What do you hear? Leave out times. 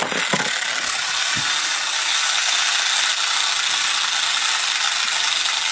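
Toy toaster: a few clicks as its timer dial is turned.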